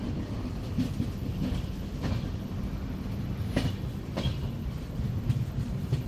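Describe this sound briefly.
Train running at speed: a steady low rumble with wheels clicking over rail joints now and then, heard from the open door of a moving passenger coach.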